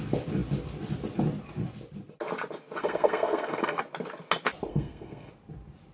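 Metal spoon stirring flour and oil in a stainless steel mixing bowl: quick, repeated scraping strokes of the spoon against the bowl, with sharp clinks here and there.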